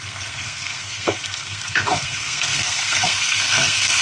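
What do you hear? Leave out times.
Shallots, garlic and petai beans sizzling in hot oil in a wok while a wooden spatula stirs them, scraping and knocking against the pan.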